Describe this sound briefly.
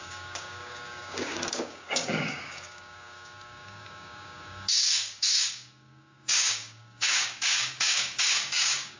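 Compressed-air blowgun giving short hissing blasts in quick groups of two to five, several times over, as the stove's fuel generator is blown out. A steady electrical hum runs underneath.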